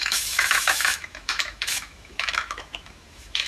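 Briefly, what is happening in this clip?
Supplies being handled and set down on a wooden workbench.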